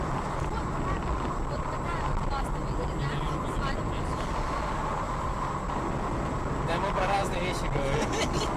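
Steady road and engine noise of a moving car, recorded by a dash cam inside the cabin, with faint voices near the end.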